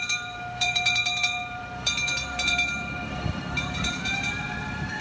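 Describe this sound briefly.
Fire engines' bells and sirens.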